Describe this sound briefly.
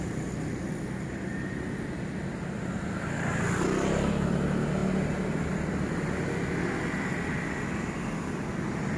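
Road traffic.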